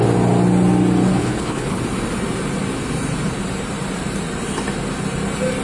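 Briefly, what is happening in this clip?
A motor vehicle's engine running over steady background noise.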